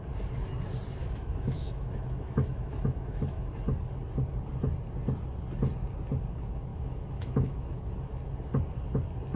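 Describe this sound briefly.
Fiat 500X steering column clunking again and again as the steering wheel is turned back and forth, with irregular knocks over a steady low hum. The owner suspects a worn steering intermediate shaft.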